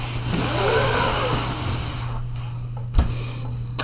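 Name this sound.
sliding box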